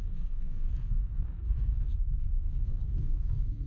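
Steady low rumble of engine and road noise inside a moving Toyota Corolla's cabin.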